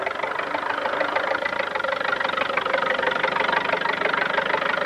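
Farmall F-12 tractor's four-cylinder engine running steadily under load as it pulls a plow, a fast even beat.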